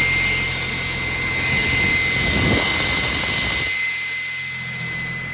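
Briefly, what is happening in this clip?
BMW N54 3.0-litre inline-six, converted to a single Precision turbo, idling steadily, with a constant high whine from the spinning turbo compressor.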